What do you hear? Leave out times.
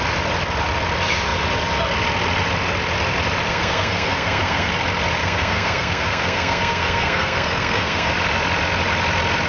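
Ford semi truck's diesel engine held at high revs.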